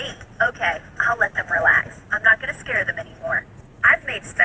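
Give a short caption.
Speech only: a voice talking in short phrases, with a thin, telephone-like sound.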